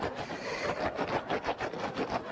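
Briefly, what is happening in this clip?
A raw potato being scrubbed hard between textured peeling gloves, a rapid, irregular rasping of rubber against potato skin.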